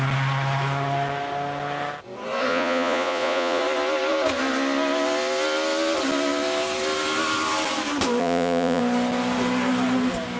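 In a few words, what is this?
rally car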